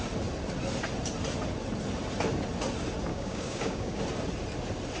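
EMD CF7 diesel locomotive rolling along the track, heard from the open cab doorway: a steady engine and running-gear rumble with irregular clicks and clacks of the wheels on the rails.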